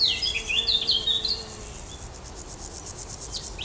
Soundscapes > Nature
Morvan Grillons juin25
Quiet summer forest ambiance near Morvan, Bourgogne, France. Cicadas / crickets and some birds : blackcap, eurasian linnet, chiffchaff. Some light wind and a few bees. 2 x EM272 mics in a kind of AB stereo July 2025
forest, nature, morvan, grillons, summer, orthoptera, cicadas, field-recording, insects, birds, crickets